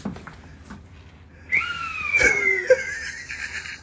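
A person's stifled, high-pitched wheezing laugh, breaking out suddenly a little under two seconds in and lasting about two seconds.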